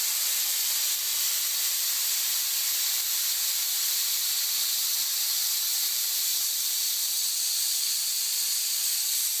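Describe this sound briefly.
Compressed air hissing steadily out of the open vent valve on a water-geyser tank. It is a loud, high hiss: the remaining air pressure is being bled off so the tank can be refilled with water.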